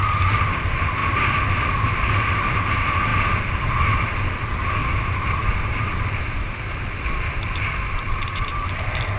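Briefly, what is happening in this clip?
Wind and road noise on the microphone of a camera riding on a moving bike.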